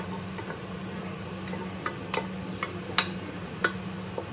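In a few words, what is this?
cookware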